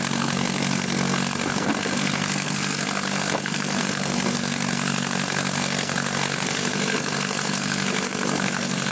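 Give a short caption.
The water-cooled Wolseley Viper V8 aero engine of an SE5a biplane idling steadily on the ground, its propeller turning.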